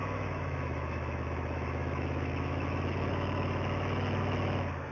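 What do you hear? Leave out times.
1993 Ford F-250's 7.3-litre IDI diesel V8 through a Flowmaster exhaust, heard from inside the cab.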